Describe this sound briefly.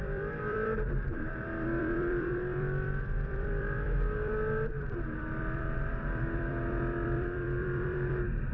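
Car engine at full throttle heard from inside the cabin, rising in pitch as it pulls through the gears.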